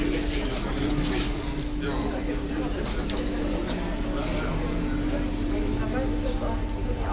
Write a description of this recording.
Berlin Wannsee, public transport ferry boat ambience, ferry departing, (Sony PCM D50, OKM2)